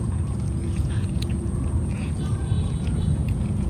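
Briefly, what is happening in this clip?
A cat chewing and tearing at a raw fish, with scattered short wet clicks of biting over a steady low background rumble and a constant high-pitched whine.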